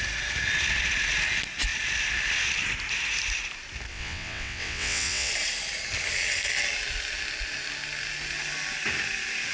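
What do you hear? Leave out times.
Wind buffeting the microphone and rough seas washing against a crab boat's side, with the boat running underneath.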